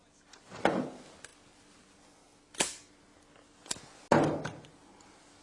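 A revolver handled and dry-fired on an empty chamber: a few short, sharp clicks and knocks of the gun and its mechanism, the trigger falling with no shot. The loudest is a knock about four seconds in as the gun is set back down on the table.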